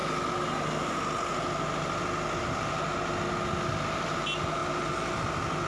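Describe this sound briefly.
Case 1107EX single-drum vibratory roller's diesel engine running steadily at a constant pitch.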